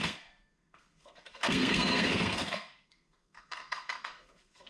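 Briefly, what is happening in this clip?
Husqvarna two-stroke gas chainsaw being started.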